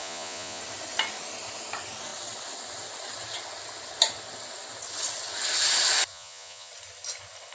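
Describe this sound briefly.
Deep-frying sizzle as batter-coated potato balls go into hot oil in a kadhai: a loud bubbling hiss that swells as more balls are added and slowly dies down, with a few sharp clicks.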